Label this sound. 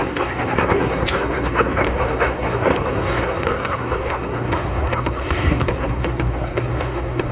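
dog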